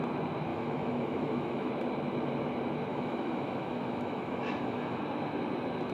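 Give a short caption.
A steady, even background hum with a few faint steady tones running through it and a few brief faint clicks.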